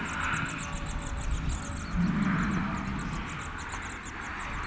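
Camels at a watering trough: one gives a short, low, rough grumble a little over two seconds in, over a steady low rumble and a high, rapid chirping at about five pulses a second.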